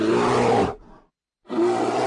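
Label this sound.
bear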